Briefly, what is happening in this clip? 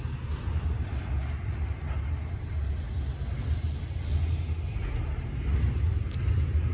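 Intermodal freight train rolling past, a steady low rumble of wheels on rail.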